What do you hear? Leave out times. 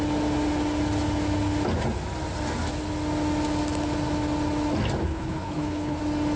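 Truck-mounted concrete pump running.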